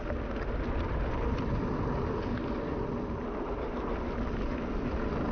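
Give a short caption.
Wind rushing over a GoPro's microphone and mountain-bike tyres rumbling over a rough, bumpy dirt trail at speed, with faint clicks and rattles from the bike.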